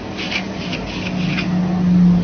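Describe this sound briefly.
Fine-toothed lice comb scraping across the scalp through hair flecked with dandruff, in short repeated strokes that come in quick groups.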